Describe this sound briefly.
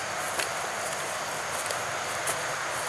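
Steady outdoor creek ambience: an even hiss of flowing stream water, with a few faint ticks.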